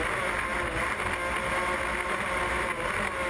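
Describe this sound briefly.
Offshore racing powerboat's engines running hard at racing speed, their pitch wavering slightly, over a steady rush of water and wind.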